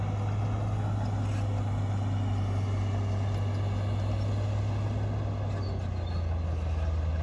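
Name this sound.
diesel engine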